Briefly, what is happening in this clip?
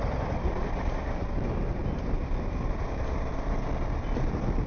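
Royal Enfield Himalayan 450 motorcycle picking up speed in city traffic: steady engine and wind rush.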